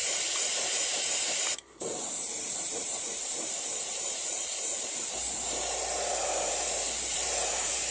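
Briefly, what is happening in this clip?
Airbrush spraying gray paint, a steady hiss of compressed air and atomised paint.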